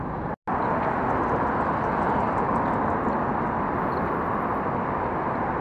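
Steady noise of busy road traffic, with cars driving past close by and their tyres and engines running. The sound cuts out for a moment just under half a second in.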